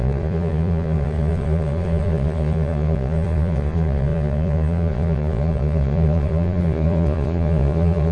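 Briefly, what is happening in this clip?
Steady ride noise of a transit bus cruising at freeway speed, heard from inside: a low engine and road rumble with a steady mid-pitched hum riding over it.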